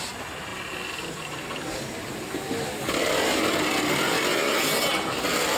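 C17 967, a Queensland Railways C17-class steam locomotive, running; its sound jumps to a loud, even rushing noise about two and a half seconds in.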